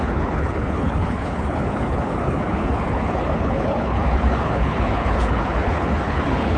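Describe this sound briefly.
Road traffic noise of a city street.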